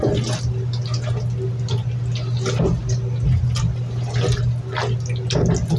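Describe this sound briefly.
A spatula scraping and tapping against a metal pot while chicken drumsticks in a thick sauce are stirred.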